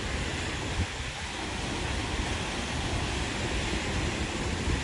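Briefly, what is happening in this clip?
Öxarárfoss waterfall and the Öxará river rushing.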